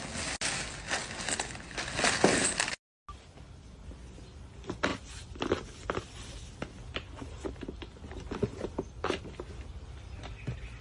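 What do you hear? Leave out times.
Hand-handling sounds of a gift-box unboxing: ribbon and cardboard box handled with soft taps and scrapes.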